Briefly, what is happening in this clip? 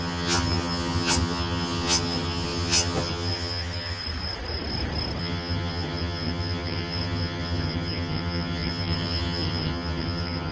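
Steady high-pitched insect trill.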